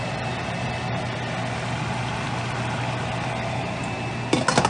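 Steady hiss with a low hum from the stovetop. Near the end comes a quick run of ringing metallic clinks: a lid set onto the stainless steel steamer pan.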